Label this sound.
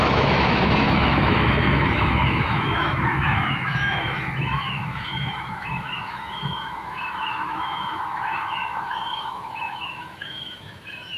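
bird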